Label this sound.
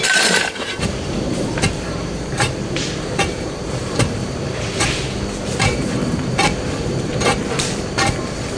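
clinking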